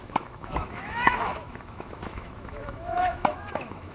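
Outdoor tennis court sounds: scattered sharp knocks of tennis balls off rackets and the hard court, with players' voices calling out about a second in and again near the end.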